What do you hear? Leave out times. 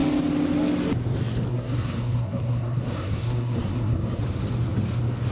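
Outboard motor of a rigid-hull inflatable boat running at speed, with rushing water and wind.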